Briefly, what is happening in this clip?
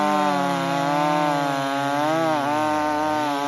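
Two chainsaws, a stock Stihl MS 400 C and a ported Echo 590 with a hammerhead pipe, idling.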